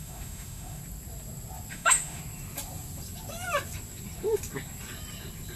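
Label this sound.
animal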